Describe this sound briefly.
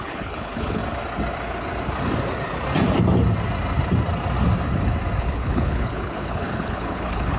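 Massey Ferguson tractor engine running while the Trima front loader's hitch picks up a bucket.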